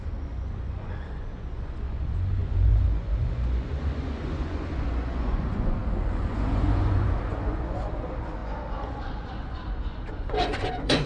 Ascolto il tuo cuore, città. I listen to your heart, city. Several chapters **SCROLL DOWN FOR ALL RECORDINGS** - “Posting postcards, day 1 of phase 2, at the time of covid19” Soundwalk
“Posting postcards, day 1 of phase 2, at the time of covid19” Soundwalk
Chapter LXVI of Ascolto il tuo cuore, città. I listen to your heart, city.
Monday May 4th 2020. Walking to mailbox to post postcard, San Salvario district, fifty five days (but first day of Phase 2) of emergency disposition due to the epidemic of COVID19
Start at 8:14 p.m. end at 8:34 A.m. duration of recording 20’39”
The entire path is associated with a synchronized GPS track recorded in the (kml, gpx, kmz) files downloadable here:
Piemonte, Italia